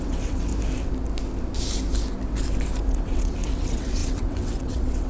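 Tarot cards being handled on a cloth-covered table: a run of soft card slaps and rustles, with a longer shuffling rustle about two seconds in, over a steady low hum.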